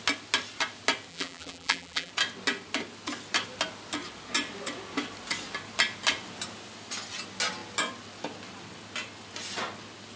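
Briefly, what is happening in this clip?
A metal spatula and scraper chop scrambled egg in a large iron pan.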